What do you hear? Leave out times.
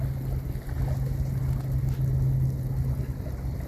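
Rain falling on the river and sand, with wind rumbling on the phone's microphone.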